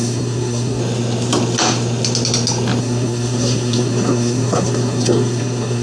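Wrench and socket clicking on the intake camshaft sprocket bolt as it is tightened to 50 foot-pounds: one sharp click about one and a half seconds in, then lighter scattered clicks. A steady low hum runs underneath.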